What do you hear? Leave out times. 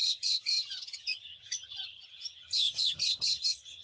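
A flock of peach-faced lovebirds chattering: dense, rapid, high-pitched chirps overlapping without pause, swelling and easing in waves.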